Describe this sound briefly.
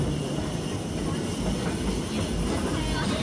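Small amusement-park ride train running along its narrow track: a steady rumble with scattered clicks and knocks from the wheels and cars.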